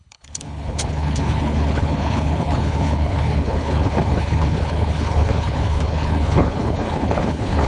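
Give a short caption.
New Holland tractor's diesel engine running loud at raised revs.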